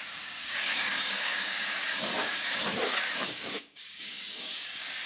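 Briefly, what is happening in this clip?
Compressed air hissing from a handheld blow gun blasted over a tractor's engine air filter to blow the dust out. The hiss swells and dips as the nozzle moves.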